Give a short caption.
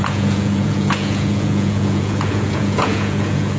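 Pancake forming machine running, its electric drive giving a steady low hum.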